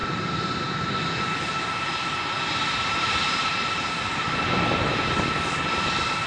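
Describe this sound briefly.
Boeing KC-135 Stratotanker's turbofan engines running on the ground: a steady jet rush with a high, even whine on top. The whine changes abruptly a few times.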